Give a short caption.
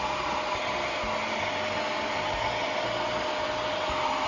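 Small handheld hair dryer running steadily, blowing onto a silkscreen to dry its freshly coated photo emulsion.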